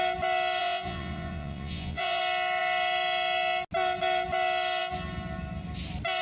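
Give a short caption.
Train horn blowing long, steady chord blasts, with a low rumble under part of each run.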